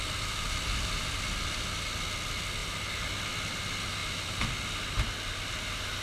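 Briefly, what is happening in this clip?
Steady drone of a light single-engine airplane's engine and propeller, with wind rushing past the open jump door.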